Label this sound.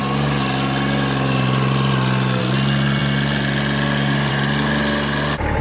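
tractor engine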